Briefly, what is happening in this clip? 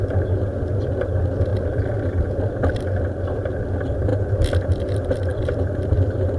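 Steady low rumble and road noise from the moving vehicle carrying the camera, with scattered light clicks and rattles.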